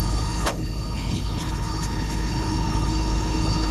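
Airbus A330 cargo door closing under power: a click about a second in, then the steady hum of the door's drive running, with a couple of clicks near the end. A constant low drone of ramp noise lies underneath.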